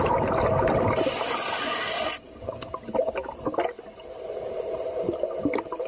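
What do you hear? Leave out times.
Scuba diver breathing through a regulator underwater: a short high hiss on each inhale.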